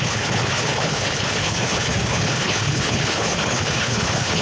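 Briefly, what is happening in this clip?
New Holland TR88 twin-rotor combine running under load while harvesting corn: a steady low engine and threshing drone with some rattle, growing gradually louder as the machine draws near.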